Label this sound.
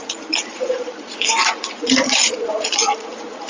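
food mixing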